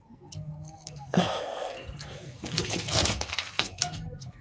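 Scuffling and scraping of a trapped goat struggling while it is handled, hooves on concrete, with a sudden breathy wheeze about a second in and a dense run of scrapes and rustles in the second half.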